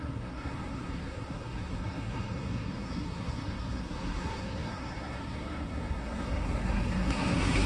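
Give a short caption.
City street traffic.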